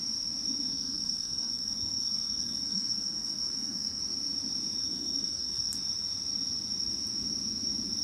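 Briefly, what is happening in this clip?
Night insects trilling steadily at one high pitch, over the low steady noise of a campfire burning.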